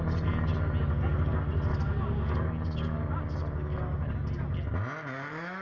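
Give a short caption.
Race car engine running steadily.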